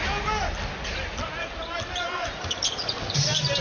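A basketball being dribbled on a hardwood court over the murmur of an arena crowd during live play.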